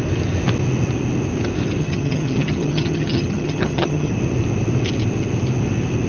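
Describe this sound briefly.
Steady low rumble with a constant high hiss, broken only by a few faint clicks.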